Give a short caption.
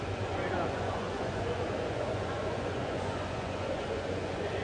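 Ambience of a large indoor arena.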